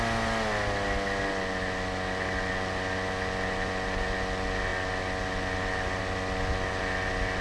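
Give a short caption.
Motor and propeller of a foam RC plane whining at a steady pitch, heard up close from on board.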